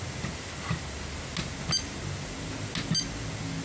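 Front-panel buttons of an iCharger 410 Duo battery charger being pressed: a sharp click about one and a half seconds in and another about a second later, each followed by a short high beep from the charger, then a third click near the end.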